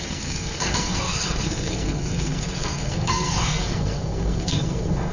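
A small test drop of rice-and-lentil dhuska batter frying in hot mustard oil in a steel kadhai, a faint steady sizzle, with a few light clicks of a perforated steel skimmer against the pan. The sizzle shows the oil is at frying heat, since the test piece has floated up. The sizzle stops suddenly near the end.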